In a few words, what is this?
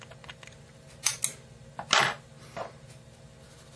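shotgun shell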